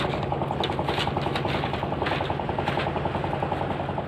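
An engine running steadily with a fast, even knocking beat. A few light clicks sound over it.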